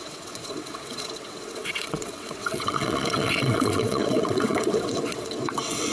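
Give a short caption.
Scuba diver's breathing heard underwater.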